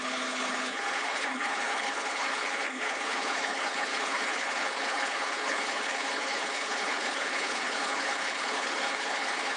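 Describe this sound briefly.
Cincinnati horizontal milling machine running with a form cutter milling splines into a 4340 steel axle shaft.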